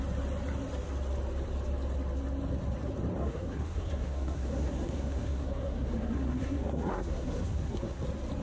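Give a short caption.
Boat engine running with a steady low rumble and a constant hum, with wind buffeting the microphone and water rushing past the hull.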